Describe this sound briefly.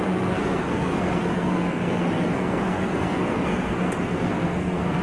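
Snowmobile engine and track running steadily at cruising speed, a constant engine drone over a dense rush of noise.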